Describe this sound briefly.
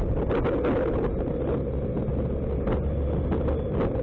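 Suzuki Burgman scooter on the move: wind rushing over the microphone mixed with engine and road noise.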